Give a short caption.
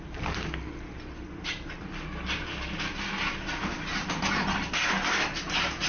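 A calico cat nuzzling and rubbing its head against a person's jeans close to the microphone.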